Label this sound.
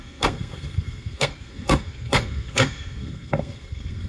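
tool strikes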